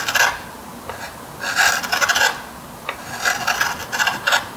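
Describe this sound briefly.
Carving gouge cutting walnut by hand.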